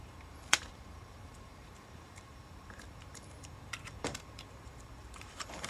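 Fingers pressing and handling a cardstock card as a glued paper zigzag strip is pressed down: a few faint, sharp clicks and taps, one just under half a second in and two close together around three and a half seconds in, over a low steady room hum.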